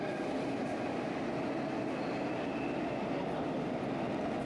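Stockholm metro train running at speed through a tunnel, heard from inside the carriage: a steady, dense rumble and rattle of the wheels and car body, with faint steady tones running under it.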